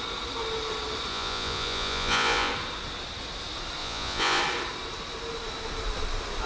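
Small steam tank locomotive standing in steam while it is pushed round on a hand-worked turntable: a steady hiss, broken by two short, loud bursts of noise about two seconds apart.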